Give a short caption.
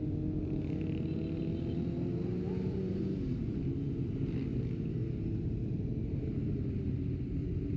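Motorcycle engine heard from on the bike, revving up and down repeatedly as the rider accelerates and shifts gears.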